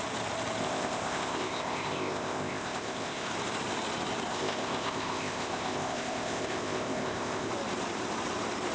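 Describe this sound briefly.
Vintage pull-type combine harvester running and threshing, powered by its tractor: a steady, loud mechanical clatter of the threshing works with a faint engine drone beneath.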